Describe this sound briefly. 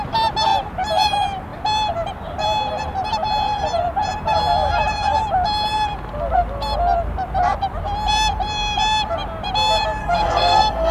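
Swans honking.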